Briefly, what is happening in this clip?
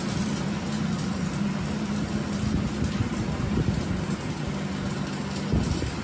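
A machine motor humming steadily, with light metallic clicks as a steel nut is screwed by hand onto the freshly cut threads of a splined transmission shaft.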